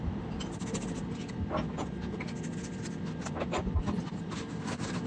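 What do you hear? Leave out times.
Scattered knocks and clinks of kitchen utensils and cookware, some in quick clusters, over a steady low hum.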